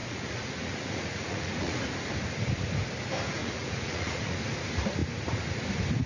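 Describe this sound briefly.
A steady rushing noise fills the background.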